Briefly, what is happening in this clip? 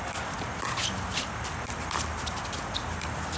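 Pickleball paddles striking a hard plastic ball in a doubles rally.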